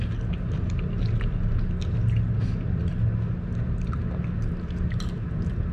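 A man eating spicy instant noodles with stir-fried purslane close to the microphone: wet chewing and slurping, many small mouth clicks, over a steady low hum.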